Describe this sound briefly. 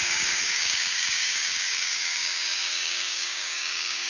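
Matco Tools 12-volt cordless power ratchet running free in the air, its motor and head whirring steadily.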